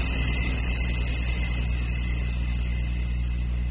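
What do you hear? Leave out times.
Crickets chirring in a steady high trill that fades out gradually.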